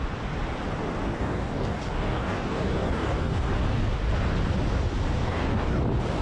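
Wind buffeting the microphone over breaking ocean surf, a steady rushing noise heaviest in the deep low end.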